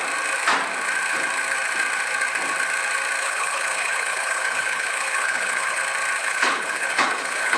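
Kitchen knife chopping tomatoes on a plastic cutting board: sharp knocks about every half second near the start and again near the end, fainter in between. Under it runs a steady mechanical hum.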